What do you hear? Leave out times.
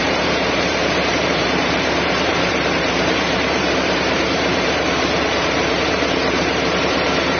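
Sawmill running steadily, its saw cutting through a teak log as the carriage is pushed along.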